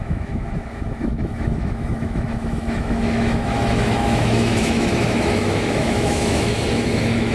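An electric locomotive hauling a container freight train passes close by: a rumble of steel wheels on rail with a steady electric hum. It gets louder about three seconds in as the locomotive comes alongside, and the container wagons follow.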